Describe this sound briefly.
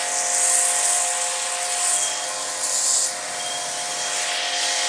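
Pressure washer running steadily: the pump's motor gives a constant hum while the narrow water jet hisses against concrete.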